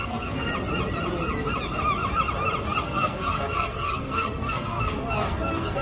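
Gulls calling without a break: a long run of short, repeated calls, several a second.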